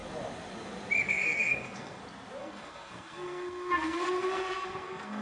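A guard's whistle gives one short shrill blast about a second in. Then a steam locomotive's whistle sounds one long call of about two seconds, over a steady hiss of steam. This is the right-away signal and the engine's answer as the train gets ready to leave the station.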